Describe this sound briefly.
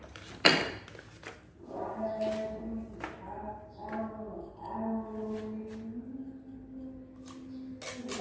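Eyeglass lens and frame being handled by hand, with a few sharp clicks and clinks of hard plastic or glass.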